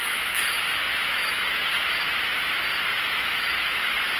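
Steady outdoor insect chorus, a continuous high chirring with faint scattered chirps above it.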